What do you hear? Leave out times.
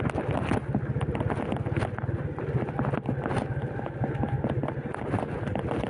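Old Yamaha Vega underbone motorcycle's single-cylinder four-stroke engine running steadily as it rides over a rough dirt and stone track, with frequent clatters and knocks as the bike jolts over bumps.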